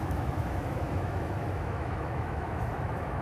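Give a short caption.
Steady low outdoor rumble.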